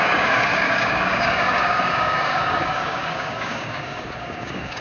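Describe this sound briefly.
Massey Ferguson tractor diesel engines running steadily in the field.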